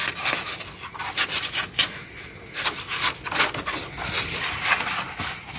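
Glossy paper pages of a comic-and-puzzle book being leafed through by hand: a soft, quick run of rustles and flaps as several pages are turned one after another.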